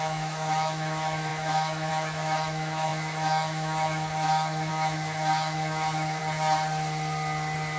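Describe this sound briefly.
Steady machine hum with many overtones.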